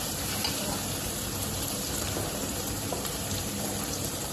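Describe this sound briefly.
Chopped garlic and ginger sizzling in hot oil in a wok, with a steady hiss and the metal spatula scraping and clicking against the pan as it is stirred.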